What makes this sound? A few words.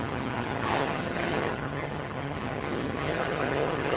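race car engines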